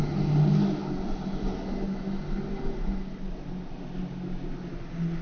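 Outboard motors on a center-console boat running at speed, a steady drone that drops slightly in pitch near the end.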